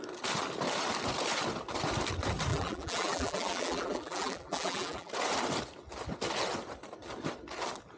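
Footsteps crunching through dry fallen leaves at a steady walking pace, about two steps a second.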